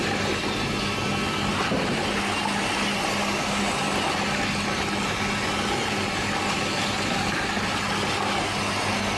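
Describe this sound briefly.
A steady mechanical drone with a low hum that pulses evenly throughout.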